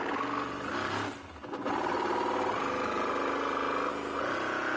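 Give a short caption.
Jigsaw fitted with a fine metal-cutting blade cutting through a thin plastic storage-container lid, running in long steady passes with brief stops.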